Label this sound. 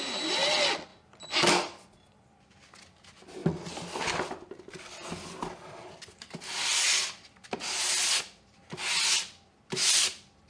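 orbital sander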